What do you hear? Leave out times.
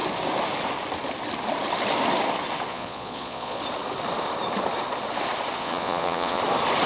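Sea waves breaking on a pebble beach.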